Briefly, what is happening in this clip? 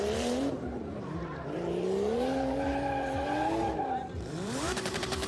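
Drift car's engine revving hard in repeated rises and falls.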